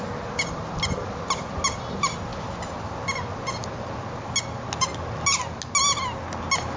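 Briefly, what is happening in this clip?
A dog's squeaky squirrel toy squeaking as the dog chews it.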